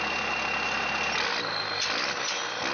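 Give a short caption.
Straight-piped Cummins 6CTA 8.3 turbo-diesel inline-six with an HX40 turbo idling steadily.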